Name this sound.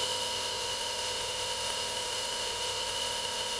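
air compressor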